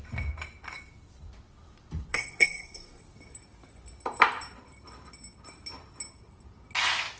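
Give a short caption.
Metal clinking and knocking as a cast iron pipe floor flange and loose screws are handled and set on a wooden board.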